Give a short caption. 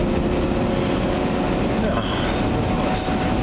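Inside the cabin of a BMW 525i E34, its 2.5-litre M50B25TU straight-six running steadily under way, with road and tyre noise from a wet track.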